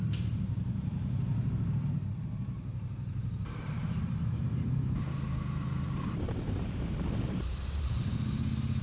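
Motorcycle engine running as the bike rides, heard from a camera mounted on the bike. The sound changes abruptly several times where separate clips are cut together.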